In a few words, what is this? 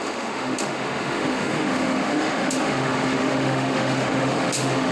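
freight train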